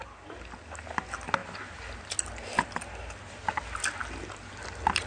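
Wooden chopsticks stirring and lifting Pop Mie instant noodles in broth in a white bowl: wet sloshing of the noodles with a dozen or so light clicks and taps scattered through.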